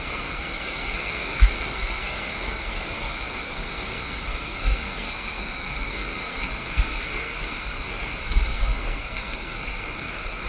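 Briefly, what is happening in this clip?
Steady wash of small surf waves breaking on a sandy beach, with wind buffeting the microphone in scattered low thumps.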